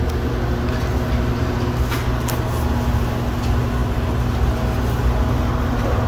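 Elevator car running as it rises: a steady low hum with a faint steady tone above it and a few light clicks.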